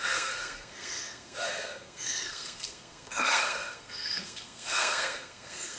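A woman breathing hard through her mouth while doing weighted squats: short, quick breaths in and out, about eight over a few seconds.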